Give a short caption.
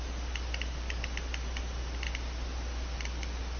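Scattered clicks of a computer mouse and keyboard.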